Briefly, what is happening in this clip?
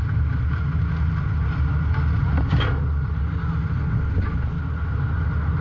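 Steady low engine rumble.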